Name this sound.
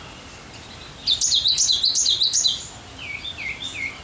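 tit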